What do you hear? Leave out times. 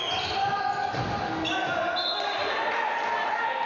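A handball bouncing on a wooden sports-hall floor amid players' and coaches' shouts, all echoing in a large hall.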